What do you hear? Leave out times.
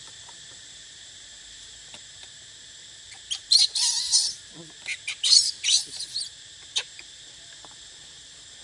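Steady, high-pitched shrilling of forest insects.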